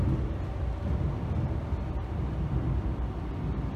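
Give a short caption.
Seoul Metro Line 3 subway train heard from inside the car, running along the track with a steady low rumble.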